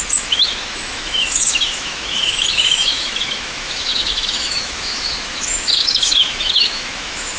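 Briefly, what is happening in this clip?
Birds chirping and calling, many short high calls overlapping in a continuous chorus, over faint outdoor background hiss.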